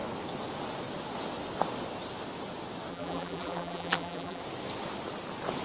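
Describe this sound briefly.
Wild birds chirping over a steady, quiet background hiss.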